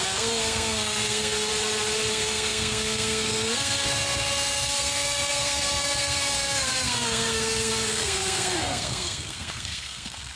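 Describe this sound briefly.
Remote-control boat's motor running at speed, heard from on board over rushing water.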